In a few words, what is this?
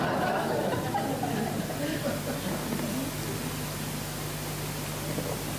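audience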